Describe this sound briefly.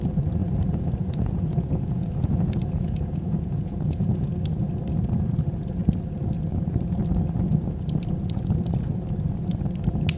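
Rice grains being stirred and scraped around a hot metal wok while dry-roasting, with scattered light crackles and ticks over a steady low hum.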